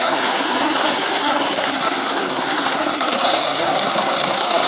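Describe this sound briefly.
John Deere 5310 tractor's three-cylinder diesel engine running steadily as it pulls a leveling blade through mud.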